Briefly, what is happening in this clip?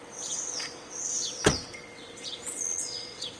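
Small birds chirping and twittering throughout.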